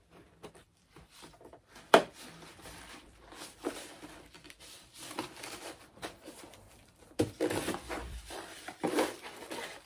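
A cardboard box being opened by hand: a sharp snap about one and a half seconds in, then irregular tearing and rustling of cardboard and packaging, with heavier rustles later on.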